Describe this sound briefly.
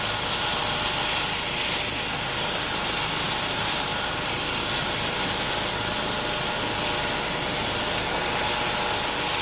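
Airbus EC135 P2+ helicopter with its twin Pratt & Whitney Canada PW206B turboshaft engines and main rotor running steadily on the ground: a constant turbine whine of several steady tones over rotor noise, with a fast low flutter.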